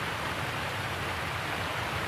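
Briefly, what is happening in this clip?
Steady, faint hiss of outdoor background noise with no distinct sounds in it.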